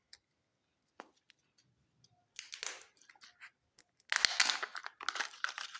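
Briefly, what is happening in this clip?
Crinkling and rustling of Kinder Joy eggs' foil wrappers as hands handle them in a pile, coming in irregular bursts with a few sharp clicks between.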